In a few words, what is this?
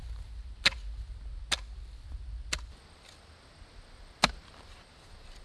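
hoe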